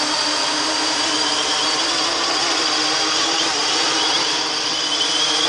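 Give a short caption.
3DR X8+ octocopter's eight brushless motors and counter-rotating coaxial props running steadily in hover, giving a whine made of several held tones that waver slightly in pitch.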